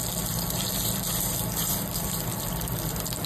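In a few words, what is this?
frying food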